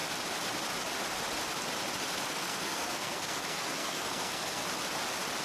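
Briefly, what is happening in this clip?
Water tumbling steadily down a stacked-boulder garden waterfall and splashing into the pool at its foot: a constant, unchanging rush.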